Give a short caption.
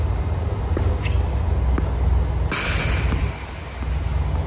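Battery-powered Tennis Tutor ProLite ball machine running with a steady low hum and shooting tennis balls with sharp knocks.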